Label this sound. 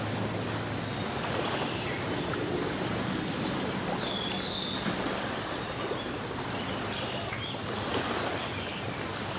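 lake waves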